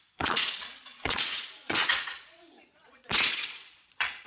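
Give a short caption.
AR-15-style rifle fired in single shots at an uneven, unhurried pace, about eight shots, each trailing off in an echo.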